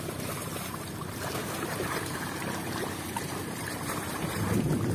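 Fish crowded in a net cage thrashing at the surface, a steady churning splash of water.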